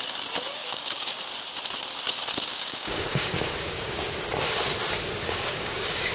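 Packing foam crinkling and crackling in many quick clicks as a 3D-printer motor is pulled out of its cushioning, then rustling against a foam sheet as the motor is handled, loudest about four and a half seconds in.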